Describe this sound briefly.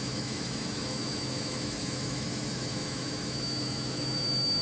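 4-axis CNC milling machine cutting a pattern into a steel roller with a small end mill under flood coolant: a steady high spindle whine over a low motor hum.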